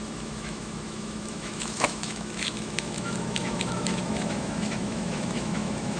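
Whipped cream being piped from a plastic piping bag onto puff pastry: soft squishing and crinkling of the bag in gloved hands, with scattered small clicks and one sharper tick about one and a half seconds in, over a steady low hum.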